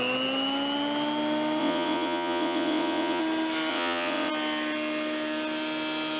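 Benchtop jointer running: the motor whine climbs in pitch at the start as it comes up to speed after being switched on, then holds steady. From about three seconds in, an oak board is fed across the cutterhead and a loud hissing cut rides over the whine.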